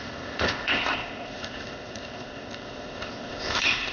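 Steel pry bar knocking against the front differential and the inner end of the front drive axle as it is levered to pop the axle out: a quick cluster of sharp metallic knocks about half a second to a second in, and one more near the end.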